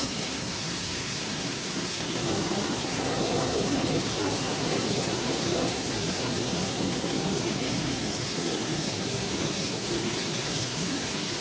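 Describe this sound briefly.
Heavy downpour, a steady hiss of rain falling on grass and pavement.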